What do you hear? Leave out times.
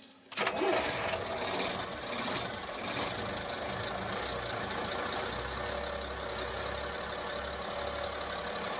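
DAF 575 six-cylinder marine diesel cold-started.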